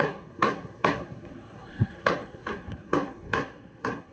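Graphite pencil shading on drawing paper: an even run of short scratchy strokes, a little more than two a second, with a single sharp tap about two seconds in.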